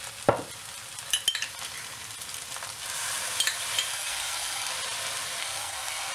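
Rice noodles and prawns sizzling in a hot wok as they are stir-fried with a metal slotted spatula, with a few sharp clicks and scrapes of the spatula against the wok. The sizzle gets louder about two and a half seconds in.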